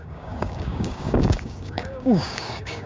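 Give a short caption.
Baseball pitches smacking into catchers' mitts.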